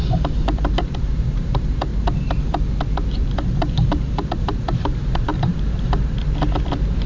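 Video camera's autofocus clicking: rapid, irregular clicks, several a second, the sign of the camera struggling to focus on the close-up.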